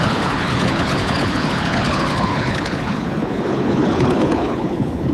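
Ride-on miniature railway train running along its narrow-gauge track, with wind buffeting the microphone and the cars giving off a stream of small clicks and rattles.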